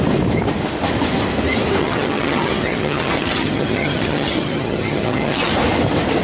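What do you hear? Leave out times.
Freight cars of a mixed freight train rolling past at close range: a steady loud rumble with wheels clattering over the rail joints.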